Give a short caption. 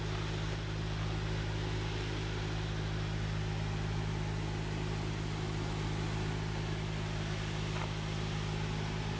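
2002 Acura MDX's V6 engine idling steadily.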